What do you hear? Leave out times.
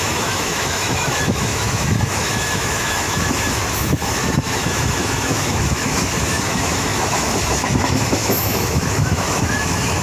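Train running steadily along the track, heard from aboard: a continuous noise of wheels on rails with a few sharp clacks.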